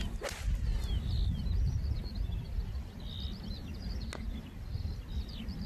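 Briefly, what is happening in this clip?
Golf iron striking the ball on a tee shot.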